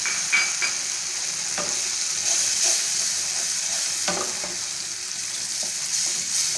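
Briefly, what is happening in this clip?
Tomato and mashed dal sizzling in a nonstick pan as a wooden spatula stirs it. There is a steady hiss throughout.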